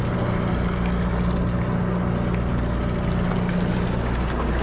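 Sportfishing boat's engine running with a steady low hum, over water washing along the hull.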